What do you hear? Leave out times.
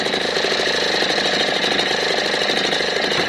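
1984 Sears Gamefisher 7.5 hp outboard motor running steadily with its lower unit in a water barrel.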